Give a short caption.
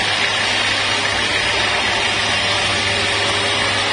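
Sawmill band saw cutting lengthwise through a teak log, a steady even hiss of the blade in the wood with a faint whine from the machine.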